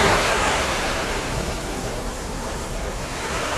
Sanzhi, New Taipei City - The sound of the waves